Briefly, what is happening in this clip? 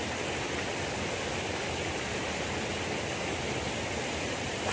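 Steady rushing noise of flowing water in a canal.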